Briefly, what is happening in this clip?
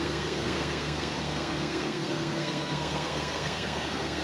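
A hall of nylon zipper coil forming machines running together: loud, steady machine noise with a faint steady whine.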